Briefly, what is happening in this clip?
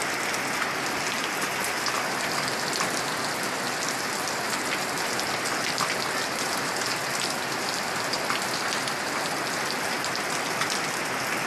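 Steady rain: an even hiss with scattered sharp ticks of single drops.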